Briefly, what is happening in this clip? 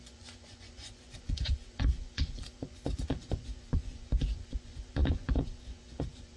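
Scattered small clicks, taps and a few dull knocks of hands handling a taped pistol mold and its blocking on a cutting mat, over a faint steady hum.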